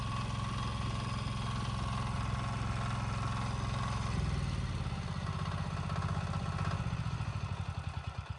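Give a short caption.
418cc single-cylinder air-cooled Chinese diesel engine running on its first start, its note shifting a few times.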